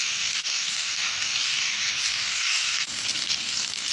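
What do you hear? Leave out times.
Chicken thigh pieces sizzling in a hot cast-iron skillet.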